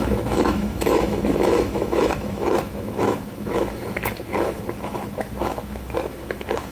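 Someone chewing a Doritos Flamin' Hot Tangy Cheese tortilla chip with the mouth closed: crisp crunches about twice a second that grow softer near the end.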